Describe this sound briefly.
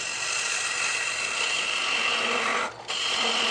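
Wood-turning chisel cutting a spinning wooden ball blank on a homemade belt-driven lathe.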